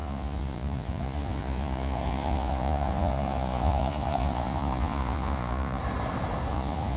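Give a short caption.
Street traffic going by, a steady rumble with swells as vehicles pass.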